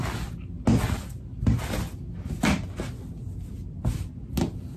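Sticky lint roller rolled in short strokes over fabric, about one stroke a second, each starting sharply and fading quickly, the last two weaker.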